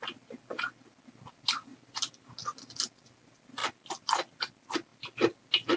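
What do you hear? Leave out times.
Close-miked eating of instant fried-udon ramyeon noodles: faint chewing, many short wet mouth clicks, and sips of broth from a bowl.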